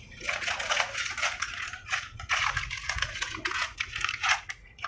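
Irregular crunching and rustling from walking on a dry dirt lane with a handheld camera: footsteps and handling noise on the microphone, in uneven bursts with a low rumble underneath.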